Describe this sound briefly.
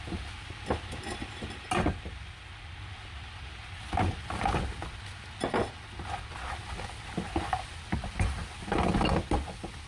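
Utensil knocking, clinking and scraping against a cooking pan in irregular strokes as food is stirred and tossed.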